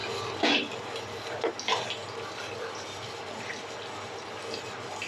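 Wooden spatula stirring wet shredded coconut in coconut milk in an aluminium pot, a wet scraping, with a sharp knock against the pot under a second in and lighter knocks near two seconds.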